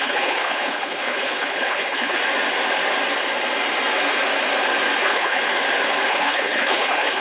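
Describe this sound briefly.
Handheld gas blowtorch flame hissing steadily as it heats the top of a steel propane bottle.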